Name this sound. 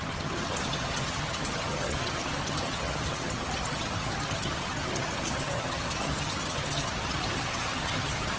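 rain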